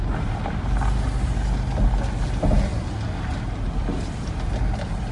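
Steady low rumble of a car running, heard from inside the cabin while it rolls slowly, with a few faint ticks and knocks.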